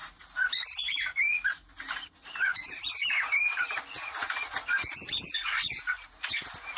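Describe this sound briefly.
Cockatiels calling in a fast, continuous run of harsh squawks and short whistled chirps. These are the birds' mating calls, played to stir breeding pairs into condition.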